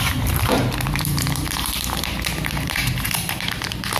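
Crinkling and scattered small clicks of handling: a coiled USB-C data cable being lifted out of a cardboard phone box tray and turned over in the hands, with one louder click about half a second in.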